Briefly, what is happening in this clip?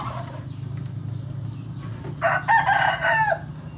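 A rooster crowing.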